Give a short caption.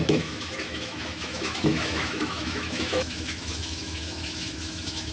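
A metal pestle pounding giloy stems in a metal mortar (imam dasta).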